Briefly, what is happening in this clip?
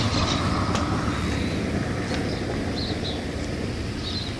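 Steady low background rumble and hiss.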